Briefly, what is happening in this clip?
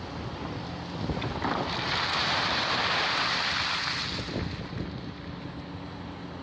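Hitachi excavator with a 36-metre long-reach boom, its diesel engine and hydraulics running steadily while the boom works.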